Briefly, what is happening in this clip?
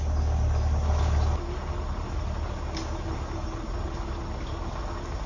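Kitchen sounds at a gas stove.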